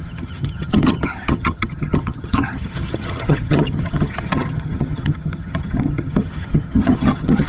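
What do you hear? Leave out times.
Irregular knocks and clunks of fishing rods and gear being handled against a hollow plastic kayak hull.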